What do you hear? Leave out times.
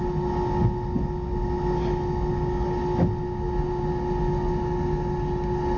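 Airbus A319's IAE V2500 engines at taxi power heard inside the cabin.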